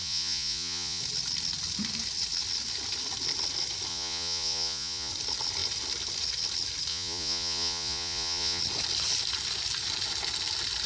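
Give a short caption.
A jet of water spraying onto an elephant's head and back: a steady hiss and splatter of spray, with water streaming off the animal.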